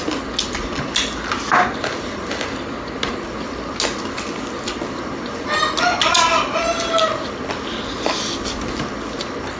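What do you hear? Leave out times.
Close-up eating sounds of rice and chicken curry eaten by hand: chewing, lip smacks and short sharp clicks of fingers on a plastic plate, scattered throughout.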